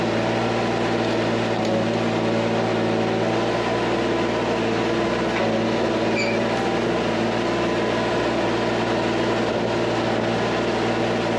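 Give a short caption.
John Deere 17G mini excavator's diesel engine running at a steady speed, with a few light clicks.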